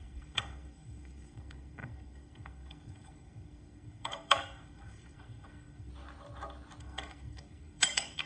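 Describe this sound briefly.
Scattered small clicks and taps of a metal screw and hex key against the lid of a Crayfish 60 turntable as the lid is seated and its centre screw is driven in.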